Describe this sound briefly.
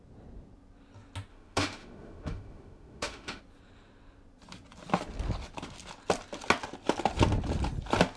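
Kitchen cupboard being opened and its shelf rummaged by hand: a few separate clicks and knocks.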